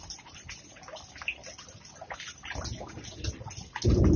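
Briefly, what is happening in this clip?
Light crackles and ticks of dry grass strands being handled and wrapped by hand.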